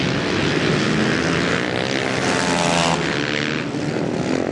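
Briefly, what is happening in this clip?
Several racing motorcycle engines revving up and down without a break, their pitches rising and falling over each other as the supermoto bikes accelerate and brake around the circuit.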